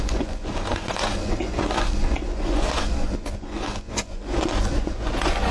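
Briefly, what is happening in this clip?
Ice chunks coated in matcha powder being bitten and chewed right at a clip-on microphone: a continuous run of crisp, irregular crunches.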